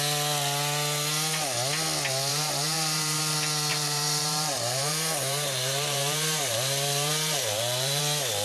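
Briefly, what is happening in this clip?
Two-stroke chainsaws cutting sengon logs.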